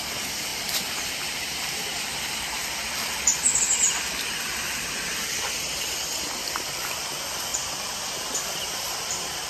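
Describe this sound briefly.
Steady outdoor background of insects chirping over the rush of a flooded canal.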